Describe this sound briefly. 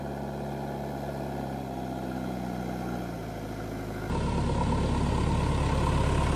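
Backhoe loader's diesel engine running and revving, its pitch rising and falling.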